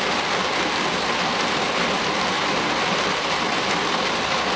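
Steady rain falling on a car's windshield, heard from inside the car.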